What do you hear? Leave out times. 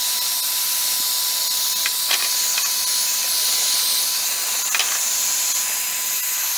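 Handheld heat gun running: a steady hiss of blown air with a thin, steady whine underneath, held without a break, and a few light clicks over it.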